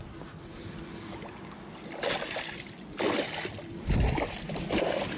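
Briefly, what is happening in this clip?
Angler playing a hooked fish to the bank: irregular knocks, rustles and splashes of handling and movement.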